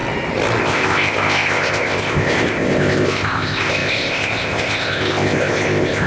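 Motocross bikes riding the track, several engines at high revs overlapping in a continuous, wavering drone.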